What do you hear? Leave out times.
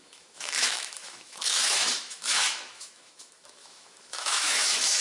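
Hook-and-loop (Velcro) straps of a tendon boot being pulled open, about six or seven short ripping sounds with pauses between them.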